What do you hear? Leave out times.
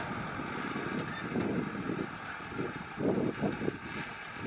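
Kubota M6040SU tractor's four-cylinder diesel engine running under load as it pulls a disc plough through dry, sandy soil.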